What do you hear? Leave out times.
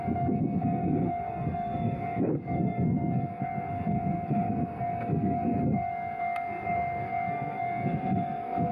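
A steady high warning tone sounds without a break over an uneven low rumble as a DD51 diesel-hydraulic locomotive hauling a freight train approaches.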